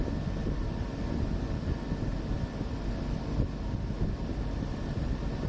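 Hong Kong Peak Tram funicular car running down the track, heard from inside the cabin: a steady rumble with a faint steady whine above it.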